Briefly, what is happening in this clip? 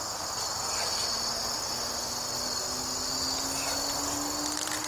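Steady high-pitched chorus of field insects chirring in the garden.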